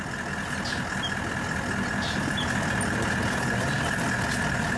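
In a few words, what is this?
vehicle engine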